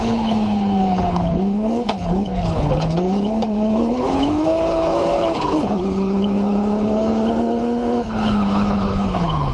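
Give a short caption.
BMW M3 engine of a TMC competition off-road racer, heard from inside the car at racing speed. It revs up and down repeatedly, with several sudden drops in pitch.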